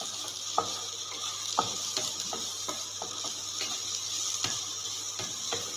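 Onions, tomatoes and spice masala sizzling in a non-stick kadai while a spatula stirs and scrapes through them, with irregular light knocks of the spatula against the pan.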